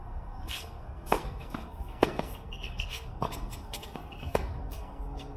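Tennis ball impacts on the court, four sharp ones a second or so apart, with shoes scuffing and shuffling on the court surface.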